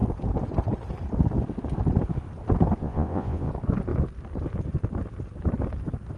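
Wind buffeting the microphone of a mounted phone on a moving recumbent bicycle: an irregular low rumble that swells and dips.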